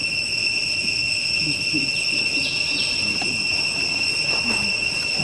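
A steady, high-pitched drone of insects, unbroken in pitch and level, with a few faint short falling chirps about halfway through.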